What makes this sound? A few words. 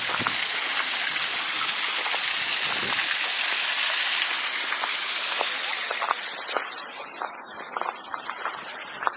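waterfall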